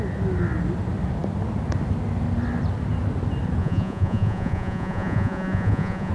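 Crows cawing faintly a few times over a steady low rumble of wind on the microphone. A small bird gives a short run of thin high peeps midway, and there is one sharp click about one and a half seconds in.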